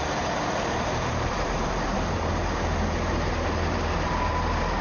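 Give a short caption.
Class 166 Turbo diesel multiple unit running into the platform and passing close by, with a steady rumble of its underfloor diesel engines and wheels.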